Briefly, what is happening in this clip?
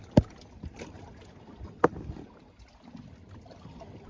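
Camera handling noise as it is pushed into a rock crevice: low rubbing and scraping.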